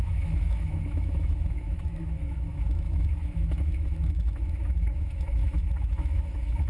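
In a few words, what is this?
engine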